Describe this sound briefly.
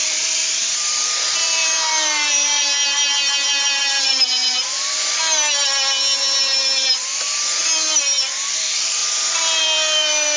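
Electric grinder with a wire wheel scrubbing rust off sheet steel: a steady high motor whine with a rasping hiss, its pitch sagging each time it is pressed into the metal.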